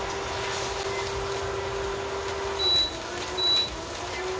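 Induction cooktop beeping twice as its control buttons are pressed, over the steady hum of the running cooker. The hum's pitch sags after the beeps and climbs back as the power setting changes.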